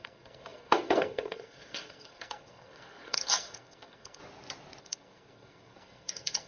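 Scattered small clicks and light metallic rattles of hands fitting crimped ring terminals and wires onto a bolt grounding stud, with the loudest clicks about a second in and again about three and a half seconds in.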